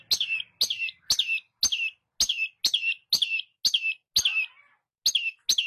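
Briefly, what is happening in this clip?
Long-tailed shrike (pentet) singing.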